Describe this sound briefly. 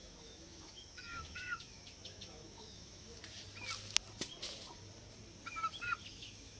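Young aseel chickens clucking and chirping in short, scattered bursts of high calls.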